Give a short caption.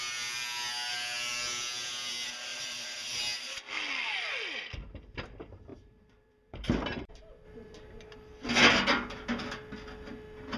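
Metal clanks and rattles as thin sheet metal is handled.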